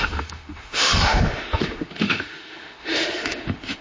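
A person climbing over a wire fence and picking up the camera. There is a rush of rustling with a low thump about a second in, then several sharp clicks and knocks.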